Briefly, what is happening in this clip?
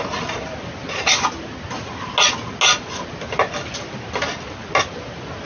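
Knife striking a small wooden chopping board while slicing eggs and potatoes: a dozen or so short, sharp taps at an uneven pace.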